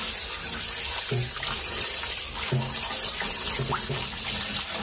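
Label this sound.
water tap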